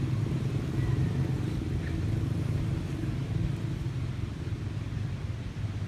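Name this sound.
engine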